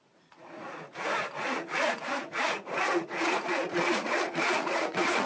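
Handsaw cutting through the end of a small branch stick clamped in a vise, in quick, even back-and-forth strokes that start about half a second in, trimming its rough end square.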